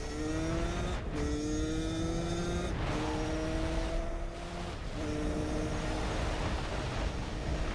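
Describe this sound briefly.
Kawasaki KX85 two-stroke single-cylinder dirt bike engine heard from onboard.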